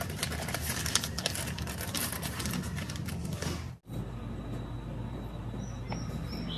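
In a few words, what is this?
parchment paper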